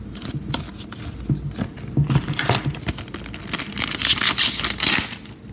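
An Upper Deck MVP hockey card pack wrapper being torn open and crinkled. Light taps and rustles of handled cards come first, and the tearing is loudest about two-thirds of the way through.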